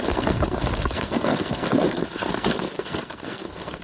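A backpack being opened and rummaged through: irregular rustling and small clicks of fabric, straps and buckles being handled.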